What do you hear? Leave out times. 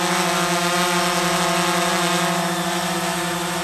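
DJI Phantom 3 Standard quadcopter hovering, its four motors and propellers giving a steady buzzing whine.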